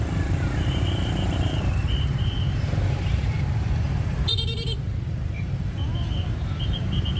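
Dense jam of motorbike and car engines running in a steady low rumble, with scooter horns giving runs of short high beeps about a second in and again near the end, and one louder horn blast about halfway through.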